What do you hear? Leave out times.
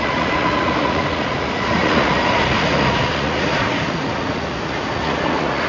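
Airbus A320neo jet engines at takeoff power.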